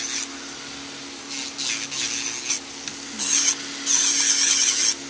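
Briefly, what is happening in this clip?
Electric nail drill running with a steady hum while its bit grinds on an acrylic nail.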